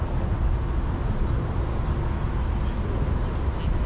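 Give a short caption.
Steady low rumble of outdoor background noise, with a faint steady hum beneath it and no distinct single event.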